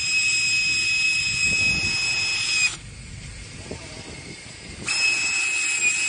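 Air hissing out of an SUV's all-terrain tyre through a valve-stem deflator gauge, with a steady high whistle, while the tyre is aired down for sand. The whistle and hiss cut off abruptly about three seconds in and start again about two seconds later.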